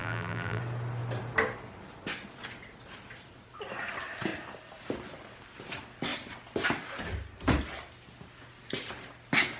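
A steady low hum that stops about one and a half seconds in, then scattered clicks and knocks of parts being handled as the fuel tank is lifted off a Norton Commando motorcycle, with a low thud a little past seven seconds.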